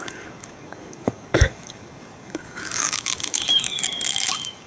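Sugarcane being bitten and chewed close to the microphone: a sharp click about one and a half seconds in, then about two seconds of dense crunching and scraping from about three seconds in.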